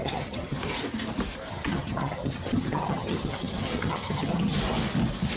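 Boxer dogs sniffing and scuffling at the edge of a bed, with short snuffles and scattered clicks and knocks throughout.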